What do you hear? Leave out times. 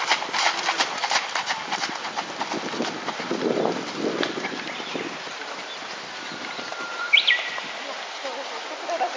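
Thoroughbred horse trotting on a sand arena, its hoofbeats thudding in a steady two-beat rhythm.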